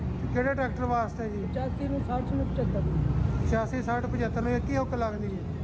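A man talking, with pauses, over a steady low rumble of road traffic.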